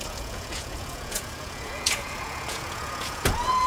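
Steady low rumble of vehicles at a street curb, with a few scattered sharp clicks. Near the end a sudden loud thump, followed by a short, high held note.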